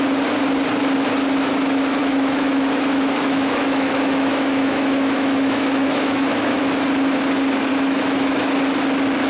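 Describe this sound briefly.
Machinery of a ball mill grinding plant running: a loud, steady, unbroken hum with a constant low tone over an even wash of mechanical noise.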